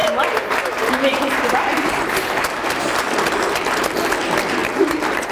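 Wedding guests applauding, many hands clapping at once, with voices calling out over the clapping.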